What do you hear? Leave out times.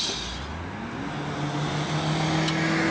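Flooded engine of a 1970s Ford pickup turning over, heard from inside the cab.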